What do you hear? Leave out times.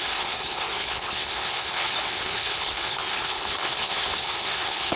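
Thin-sliced ribeye sizzling in hot beef fat on a flat-top griddle, a steady high hiss.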